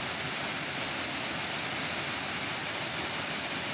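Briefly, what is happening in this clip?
Waterfall pouring over a rock ledge into a pool below: a steady, even rush of falling water.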